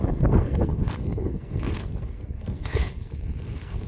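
Wind buffeting a handheld phone's microphone: a low, uneven rumble, with a few faint steps on gravel.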